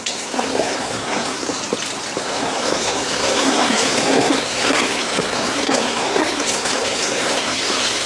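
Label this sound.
rain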